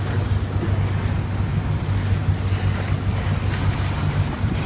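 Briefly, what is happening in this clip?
Boat engine running with a steady low drone, under a wash of water and wind noise on the microphone.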